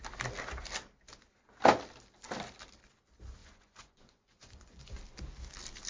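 Foil trading-card packs being lifted out of a cardboard hobby box and squared into a stack: crinkling and rustling of the pack wrappers, with one sharp knock about two seconds in and a few softer taps after it.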